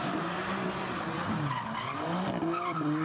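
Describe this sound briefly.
BMW M3/M4 twin-turbo straight-six engines revving up and down hard while the cars drift, with tyres skidding and squealing, in several clips cut one after another.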